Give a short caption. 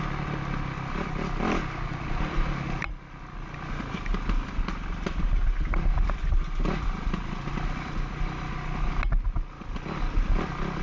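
Dirt bike engine running under changing throttle during off-road riding, with clattering knocks and a heavy low rumble.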